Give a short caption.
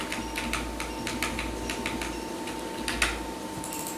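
Computer keyboard keystrokes.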